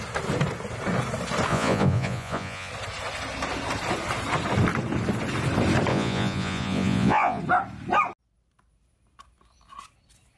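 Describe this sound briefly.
Two puppies splashing and scrabbling in a plastic wading pool with water from a hose.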